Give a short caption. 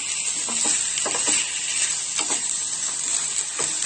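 Raw chicken pieces frying in oil and spice paste in a kadai, sizzling while a spatula knocks and scrapes against the pan as it is stirred.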